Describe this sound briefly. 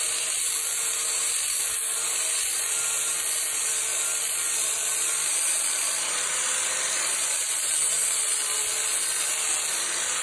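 Angle grinder with a flap disc grinding the steel edge of a car door skin to peel the old skin away.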